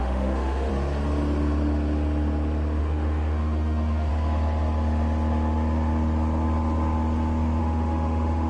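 Small outboard motor accelerating: its pitch climbs in steps for about two seconds, then it runs steadily at high revs. The engine sound cuts off abruptly near the end.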